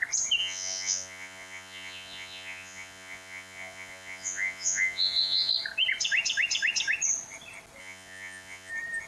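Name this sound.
nightingale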